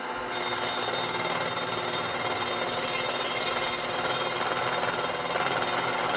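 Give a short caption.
Vertical milling machine running with its cutter machining the TIG-welded cast-aluminium muffler flange of a Stihl MS 661 cylinder flat: a steady machine hum under a hissing cutting noise.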